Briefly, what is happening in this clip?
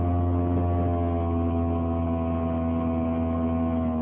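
Yamaha 5 hp single-cylinder two-stroke outboard motor running steadily at speed under load, pushing the boat along.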